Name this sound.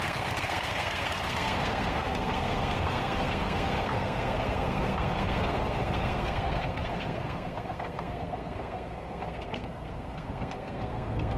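van engine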